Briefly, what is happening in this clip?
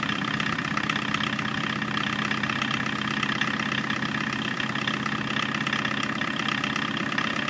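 Volkswagen 1.6-litre naturally aspirated four-cylinder diesel engine, running bare on an engine stand.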